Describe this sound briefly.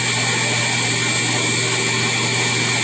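Steady background hum with an even hiss and a thin, constant high whine, with no distinct events: room tone.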